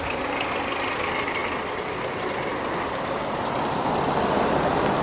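An SUV passing close by in the oncoming lane: its tyre and engine noise swells to a peak about four and a half seconds in and then fades, over a steady background hiss.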